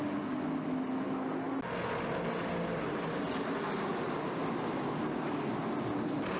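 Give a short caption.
Late model race cars' V8 engines running at speed in a pack on an oval track, a loud steady drone.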